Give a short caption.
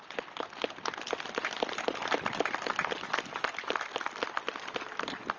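Audience applauding.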